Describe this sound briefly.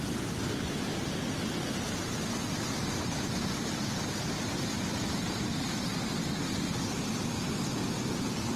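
Water from a full reservoir pouring over a concrete dam spillway and crashing into churning white water below, making a loud, steady rushing sound.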